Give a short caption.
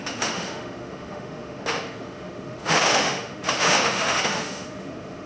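Brown paper bag rustling and crinkling in irregular bursts as a cat paws at it and pushes her head inside, looking for a piece of paper in the bag.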